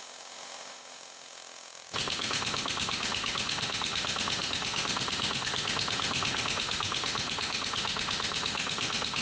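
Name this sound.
diesel engine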